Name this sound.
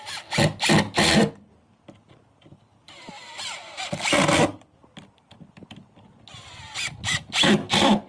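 cordless drill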